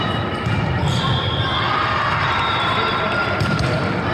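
A volleyball bouncing on the sports-hall floor, a few dull thuds about a second in and again near the end, over a steady murmur of voices echoing in the hall.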